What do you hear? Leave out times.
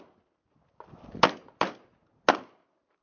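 Handgun shots on a practical shooting stage.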